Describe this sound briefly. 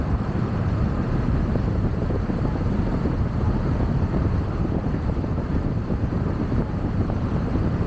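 Steady low road noise of a car driving at speed on asphalt, tyres and wind heard from inside the car.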